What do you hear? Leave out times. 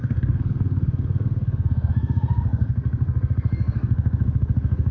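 Heavy wind rumble on the microphone while riding pillion on a moving motorcycle, with the bike's running underneath.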